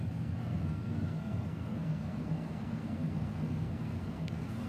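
Tram running, heard from inside the passenger car: a steady low rumble.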